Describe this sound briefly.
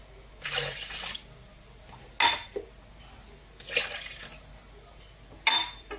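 Glasses of warm water poured into a blender jar in short splashes.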